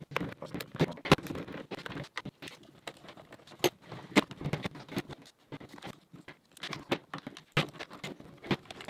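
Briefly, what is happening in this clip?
CSI S.T.A.R. XR-5 plastic airsoft rifle being taken apart by hand: a quick, irregular run of clicks, knocks and rattles as its plastic housing pieces, pins and screws are handled and set down on the table.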